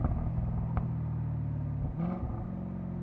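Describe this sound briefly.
Jaguar F-Type SVR's supercharged V8 at low road speed, its pitch stepping up and down through gear changes, with short sharp cracks at several of the shifts.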